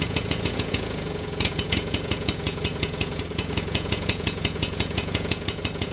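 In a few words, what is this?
engine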